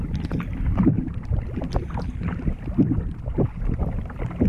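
A canoe being paddled through choppy water, with paddle strokes and water splashing and lapping against the hull in irregular bursts, and wind buffeting the microphone.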